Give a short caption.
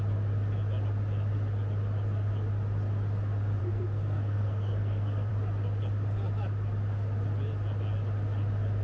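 Fokker 50 turboprop in cruise, heard on the flight deck: its PW100-series engines and six-blade propellers make one steady, loud low drone over a constant rush of air.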